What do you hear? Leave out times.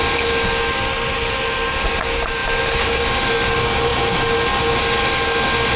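Server cooling fans running at full speed after power-on.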